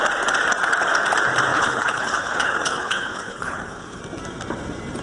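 Crowd applauding, a dense run of clapping that eases off about three and a half seconds in.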